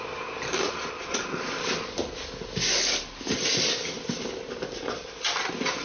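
Rustling, scraping and clicking of stiff cardboard-and-plastic packaging being handled as small adhesive pads at its corners are worked loose, with louder scraping rustles about two and a half and three and a half seconds in.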